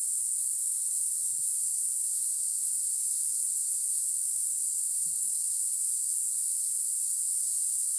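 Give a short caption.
Tropical jungle insect chorus: a steady, high-pitched drone that holds without a break.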